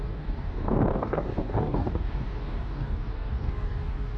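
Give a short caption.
Wind buffeting the microphone on an open ferry deck over the steady low drone of the ship's engines.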